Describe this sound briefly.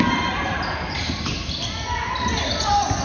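Basketball game in a gym: a ball bouncing on the hardwood court amid indistinct shouting from players and spectators.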